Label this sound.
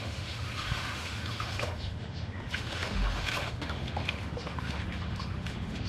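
pouring water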